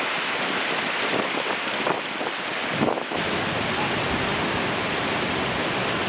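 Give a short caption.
Mountain stream rushing and splashing over rocks.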